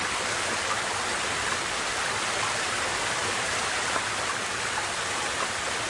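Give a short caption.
Small woodland waterfall splashing over rocks into a stream, a steady rush of water.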